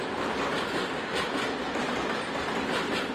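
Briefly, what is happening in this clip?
Freight train of loaded timber wagons rolling past, the wheels clicking rhythmically over the rails.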